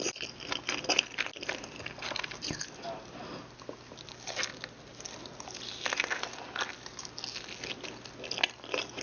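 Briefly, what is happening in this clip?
Close-miked biting and chewing of pepperoni cheese pizza, the crust crunching in a dense run of small irregular crackles.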